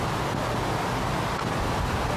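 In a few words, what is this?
clapping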